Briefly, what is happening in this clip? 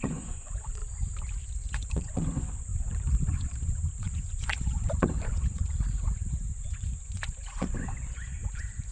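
A small boat travelling along a river: low wind rumble on the microphone and water noise, with scattered short knocks and a steady high-pitched hiss.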